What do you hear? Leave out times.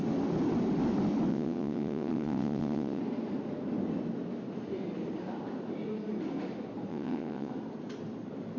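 Kintetsu electric train pulling out of an underground station.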